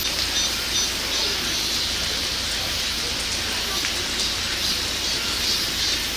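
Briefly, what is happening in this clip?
Outdoor background of insects droning steadily at a high pitch.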